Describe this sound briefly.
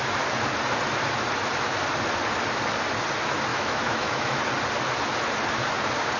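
Steady rain falling on garden foliage, an even hiss that does not let up.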